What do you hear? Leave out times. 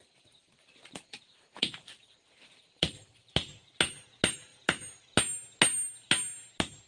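Hand hammer forging red-hot steel for a spade on a small anvil block.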